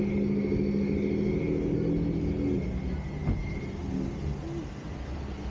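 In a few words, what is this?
car engine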